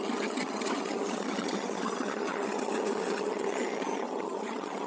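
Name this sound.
footsteps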